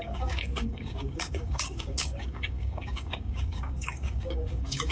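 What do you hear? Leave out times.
A mouthful of dahi puri chewed close to the microphone: the crisp puri shells crunch in many irregular sharp crackles.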